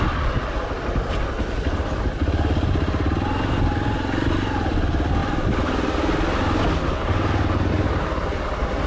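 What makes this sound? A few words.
motorcycle engine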